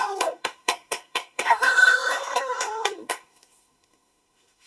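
A steady beat of sharp hand claps, about four a second, under two long held vocal notes that sag in pitch at their ends; both stop a little past halfway.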